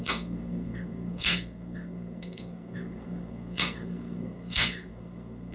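Ganzo Adimanti Neformat ball-bearing flipper knife being flicked by its flipper tab, the blade snapping into place with four sharp metallic clicks and one faint click between them. A steady low hum from a fridge and freezer runs underneath.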